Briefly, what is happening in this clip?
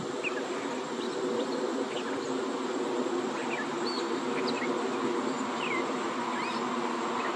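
A steady low buzzing drone, with many faint, short high chirps scattered through it.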